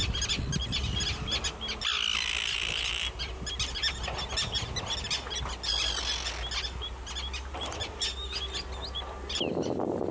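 Common tern colony calling: many short, sharp calls overlapping throughout, with a louder harsh, rasping call about two seconds in. Near the end a rough rushing noise joins the calls.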